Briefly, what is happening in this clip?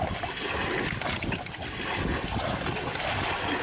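Shallow muddy canal water splashing and sloshing irregularly around a person wading and pulling up water weeds by hand.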